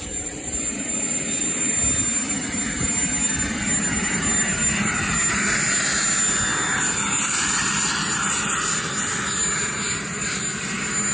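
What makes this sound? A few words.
jet turbine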